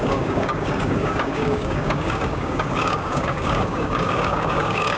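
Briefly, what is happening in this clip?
Steam traction engine running slowly across grass as it drives past close by: a steady mechanical running noise with a low rumble.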